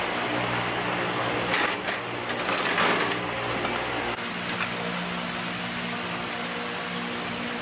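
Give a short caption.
A steady mechanical hum.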